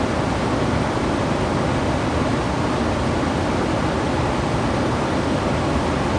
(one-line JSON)
{"title": "夢谷瀑布, 仁愛鄉, Taiwan - Waterfall and Stream", "date": "2016-12-13 10:21:00", "description": "stream, waterfall\nZoom H2n MS+ XY", "latitude": "24.02", "longitude": "121.09", "altitude": "831", "timezone": "GMT+1"}